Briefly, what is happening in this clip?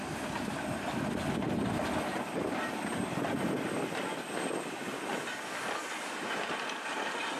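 A steam-hauled goods train of wooden open wagons and a brake van rolling slowly past, its wheels clicking over rail joints and pointwork.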